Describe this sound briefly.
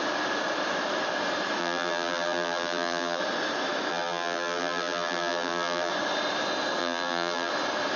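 A tool and cutter grinder's wheel spins while it regrinds the flutes of a worn end mill, giving a steady whine and rush at an even level. A shop vacuum runs alongside.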